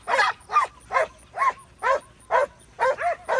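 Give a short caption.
Cattle-dog barking while working a bunch of cattle.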